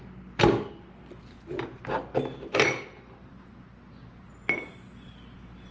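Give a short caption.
Scattered metal clinks and knocks as the front axle of a BMW S1000RR is worked out of the wheel with a front-axle tool, and metal tools are handled.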